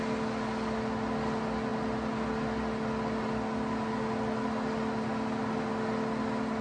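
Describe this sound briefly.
Hand-held hair dryer running steadily, a constant motor hum under the rush of air, drying lace-wig glue until it is tacky.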